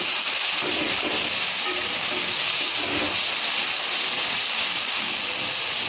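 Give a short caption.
Onion and spice paste sizzling in hot oil in a karahi, stirred with a wooden spatula that scrapes the pan a few times. This is the masala being fried down.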